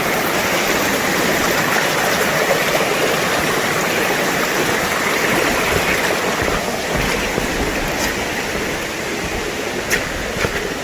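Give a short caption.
Stream water rushing steadily.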